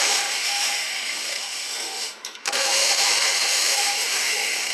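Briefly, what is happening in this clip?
Wood lathe running with a steady hum while a turning tool cuts the spinning wooden chair rung, the cut hissing in long strokes.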